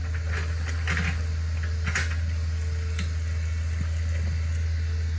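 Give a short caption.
Hitachi ZX48U mini excavator's diesel engine running steadily with a low drone and a faint steady whine, while the bucket digs mud out of a ditch, giving several scattered knocks and scrapes.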